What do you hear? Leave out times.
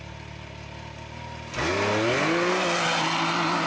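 Stock Can-Am Maverick X3's turbocharged three-cylinder engine idling.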